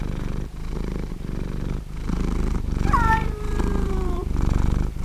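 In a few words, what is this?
cat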